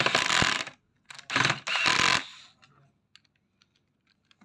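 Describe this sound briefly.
Hard plastic parts of a robot vacuum clattering and scraping as its drive-wheel module is handled and pressed back into the chassis.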